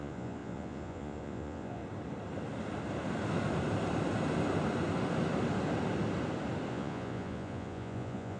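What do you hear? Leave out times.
Ocean surf breaking on a sandy beach.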